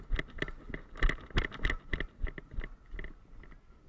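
Running footsteps on the dry leaf litter of a forest floor, with the wearer's gear rattling at each stride, about three steps a second. They slow and stop about three and a half seconds in.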